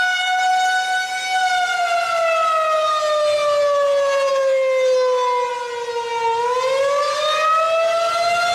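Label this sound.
warning siren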